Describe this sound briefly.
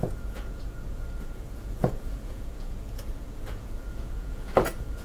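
Chef's knife cutting slab bacon on a cutting board.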